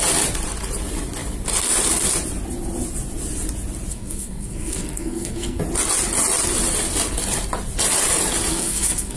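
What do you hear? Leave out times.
Hands handling a gift box and unfolding its tissue paper: paper rustling and crinkling in bursts.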